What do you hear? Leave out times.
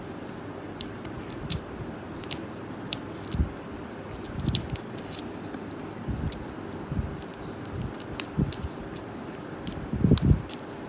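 A lock pick and tension wrench working the pin tumblers of a Blossom 50mm padlock: irregular small metallic clicks and ticks as the pins are picked. A few soft low knocks from the lock being handled.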